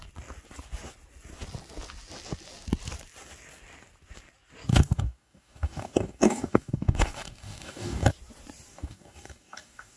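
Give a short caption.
Phone handled close to its microphone: irregular rustling, scuffs and knocks.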